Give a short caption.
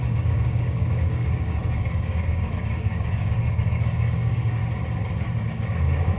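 600-cubic-inch V8 of a drag-race Camaro idling steadily with the car stationary, heard from inside the cockpit, with a few brief clicks.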